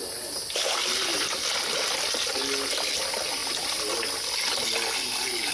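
Liquid poured from a plastic bucket into a large plastic funnel: a steady splashing pour that starts about half a second in. The liquid is diluted sodium metabisulfite solution for pickling a watermaker's membrane.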